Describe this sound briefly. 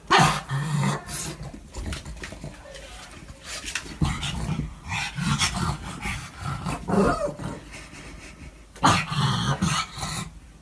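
Pug barking and growling.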